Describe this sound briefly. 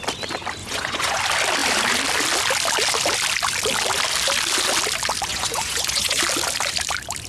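Water pouring and splashing off a wet garment as it is rinsed by hand in a lake, lifted out and dipped back again. It comes in several bouts with short quieter gaps.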